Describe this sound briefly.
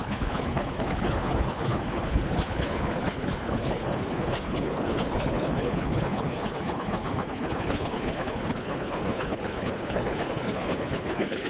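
Durango & Silverton narrow-gauge train running on the rails, a steady rolling noise with the wheels clacking over rail joints.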